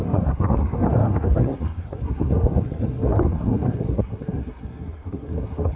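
Wind buffeting the microphone: a loud, gusty low rumble that rises and falls and eases somewhat near the end.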